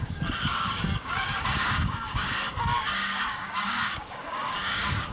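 Farmyard animals calling over one another, a rapid run of overlapping honking or bleating calls, with irregular low thumps underneath.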